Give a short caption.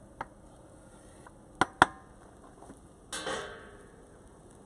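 Cooking utensils clicking and clattering at an outdoor grill station.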